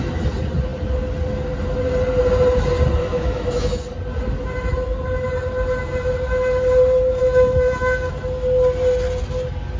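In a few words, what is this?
passenger train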